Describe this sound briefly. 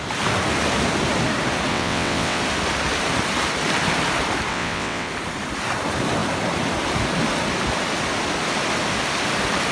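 Sea surf washing and breaking in the shallows, mixed with wind on the microphone.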